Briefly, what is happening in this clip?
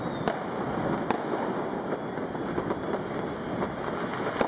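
Dense, unbroken barrage of firecrackers and fireworks going off in the streets: a constant din of many distant bangs with frequent sharper, closer cracks throughout.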